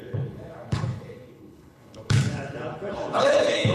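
Thuds of a football being kicked and bouncing on a hard floor in a large echoing hall, two sharp ones about a second and a half apart. Excited voices shout near the end.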